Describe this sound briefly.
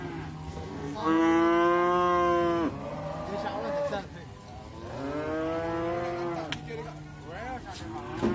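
Young beef bulls mooing, several long low calls one after another.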